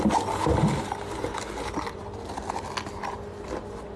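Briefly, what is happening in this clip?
Handling of a zippered pulse-oximeter case and shredded-paper packing filler in a gift box: crinkling and rustling in two stretches.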